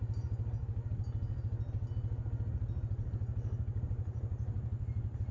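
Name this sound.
motorcycle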